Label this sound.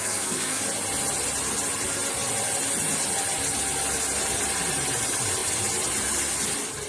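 hair dryer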